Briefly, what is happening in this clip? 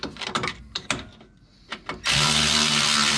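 Milwaukee cordless electric ratchet spinning motor-mount bolts in.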